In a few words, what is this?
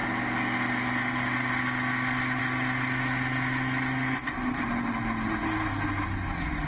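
race car engine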